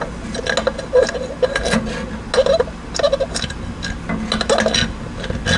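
Light, irregular clicks and taps of a motorcycle cam cover being handled and pressed into place over gasket alignment studs on the engine case.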